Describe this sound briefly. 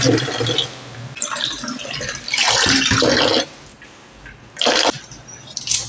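Tap water running and splashing into a plastic bowl in a stainless steel sink, in several stop-start stretches, while soaked black-eyed beans are swished and rubbed by hand in the water to loosen their skins.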